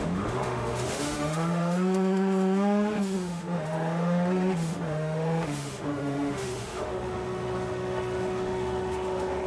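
Ford Sierra Cosworth rally car's engine, heard from inside the cabin, rising and falling in pitch with throttle and gear changes, with a short rush of hiss at several of the shifts. From about six and a half seconds in it holds a steady note.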